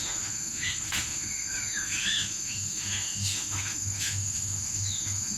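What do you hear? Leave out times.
Crickets chirping in a steady high trill, with scattered sharp clicks and brief high chirps over it.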